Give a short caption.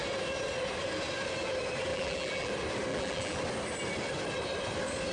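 Freight train's hopper and gondola cars rolling steadily past: a continuous rumble and clatter of steel wheels on rail, with a steady high tone held throughout.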